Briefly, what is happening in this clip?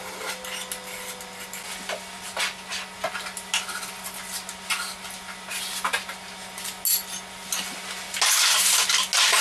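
Metal hand tools and wood knocking and clattering as they are picked up and put down on a wooden worktop, with scraping and rubbing against a fabric moving blanket.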